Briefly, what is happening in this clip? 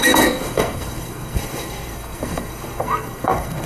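Metal kitchen tongs clinking and knocking against a stoneware fermenting crock and a glass jar while sauerkraut is lifted out and packed. The strikes are scattered and irregular.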